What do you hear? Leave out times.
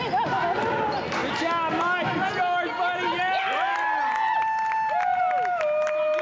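Basketball being dribbled on a hardwood gym floor during play, with many overlapping voices shouting throughout.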